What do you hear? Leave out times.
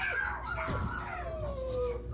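A litter of rough collie puppies whining and yipping, several high calls overlapping.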